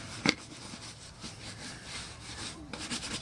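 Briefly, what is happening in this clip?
Bristle shoe brush scrubbing over a black leather Bestard mountain boot, buffing the treated leather.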